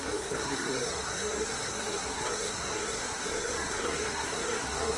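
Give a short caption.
Electric pottery wheel running, its motor giving a steady hum with one constant tone.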